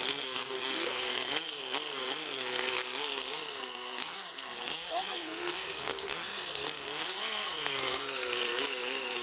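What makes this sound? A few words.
RC car engine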